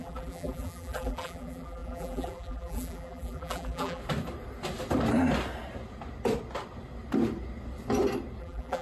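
Kitchen handling sounds of containers and utensils being moved and set down: scattered light knocks and clatters, a longer clatter about five seconds in and the sharpest knock about seven seconds in.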